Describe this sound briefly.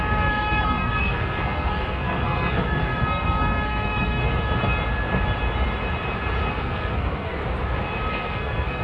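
Passenger train running at speed, a steady rumble from the coach on the track.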